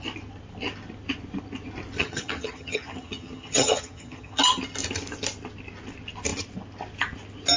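Metal knife and fork clinking and scraping on a ceramic plate as a pie is cut up, with chewing in between. A few sharper clinks come about halfway through and near the end.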